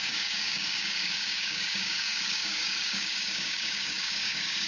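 Ursus 3512 tractor's three-cylinder diesel engine running steadily while pulling a disc harrow through stubble, with a loud steady hiss over it.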